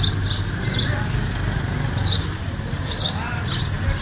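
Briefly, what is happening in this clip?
Small birds chirping.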